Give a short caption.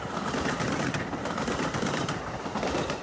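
Passenger train's multi-note air horn sounds a long blast.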